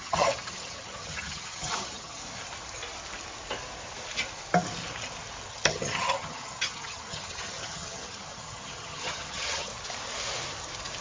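Mixed vegetables in broth sizzling in a cast-iron skillet over charcoal, stirred with a wooden spatula: a steady sizzling hiss with scattered knocks and scrapes of the spatula against the pan.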